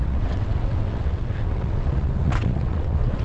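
Wind rushing over a helmet camera's microphone while skiing downhill through powder snow: a steady, loud rumble, with a few faint clicks.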